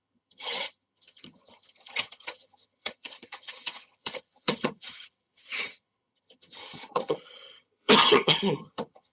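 Cardboard and plastic packaging handled on a tabletop: a sealed card box's sleeve is slid off and its wrap crackles and rustles, in scattered short clicks and crinkles between noisier rustling bursts. The loudest rustle or burst comes about seven and a half seconds in.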